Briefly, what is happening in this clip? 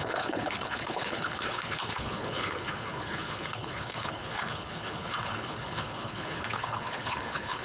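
Hands handling gear: scattered sharp clicks and taps of small plastic equipment, a phone, cable and drone controller being connected, over a steady background hiss.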